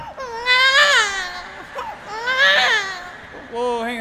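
A man's high-pitched vocal wail, shown off as a novelty vocal trick: two long cries, each rising and then falling in pitch.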